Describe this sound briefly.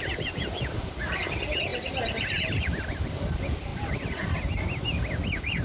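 Canada goose goslings peeping, many high, short calls overlapping in a continuous chatter, with a low rumble underneath.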